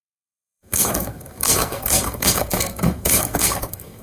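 Typewriter keys clacking in an irregular run of sharp strikes, about three a second, starting about a second in.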